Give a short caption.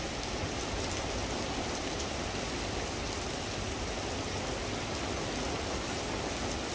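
Heavy rain pouring onto a street and pavement, a steady hiss.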